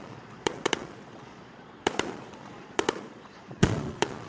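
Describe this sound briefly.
Aerial firework shells bursting in a display.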